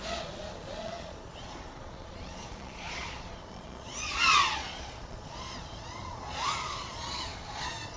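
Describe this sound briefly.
FPV racing quadcopter motors whining as the quads fly around the course, the pitch climbing and dropping with throttle.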